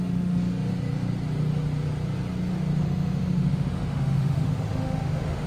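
Low, steady motor hum with a drifting pitch that sags a little about three and a half seconds in.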